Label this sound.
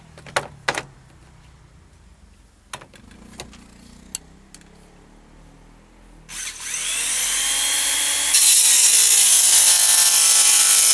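circular saw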